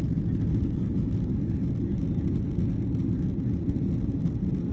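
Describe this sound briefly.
Engine and airflow noise inside the cabin of a Boeing 737-900 at takeoff thrust from its CFM56-7B turbofans: a steady low roar as the jet leaves the runway and climbs.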